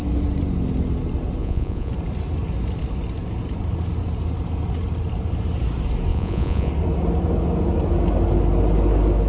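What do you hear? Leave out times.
Steady low rumble of a moving sleeper bus heard from inside its cabin: engine and road noise at cruising speed.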